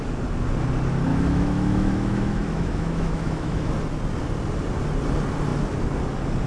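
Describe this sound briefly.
Kawasaki Ninja 650's parallel-twin engine running under way, with heavy wind noise on the microphone.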